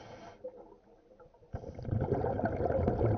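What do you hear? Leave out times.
Scuba breathing heard underwater.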